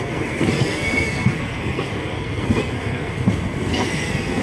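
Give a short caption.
ICF passenger coaches rolling past close by as the train pulls out, wheels knocking over rail joints in a steady clatter, with now and then a short wheel squeal.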